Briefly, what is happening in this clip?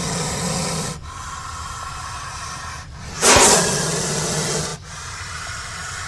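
A cobra hissing in a series of long breaths.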